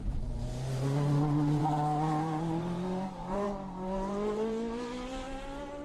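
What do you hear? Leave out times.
Racing car engines at high revs, the pitch climbing and dropping with gear changes and lifts.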